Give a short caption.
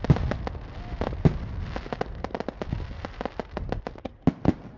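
Aerial fireworks display.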